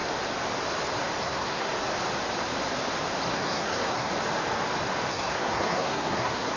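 Steady rush of flowing river water, with a few faint, short high chirps about three and a half seconds in and again near the end.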